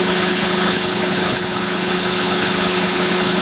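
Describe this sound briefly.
ASAP Beaver SS ultralight's two-stroke engine and propeller running steadily in flight, with a constant drone and a rush of wind noise.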